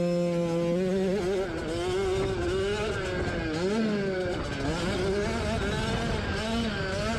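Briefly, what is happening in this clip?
Two-stroke engines of 50cc youth motocross bikes racing.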